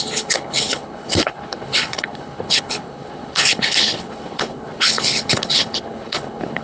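Handling noise from a phone held close to the microphone: irregular rustling and sharp clicks as it is moved and gripped, over a faint steady tone.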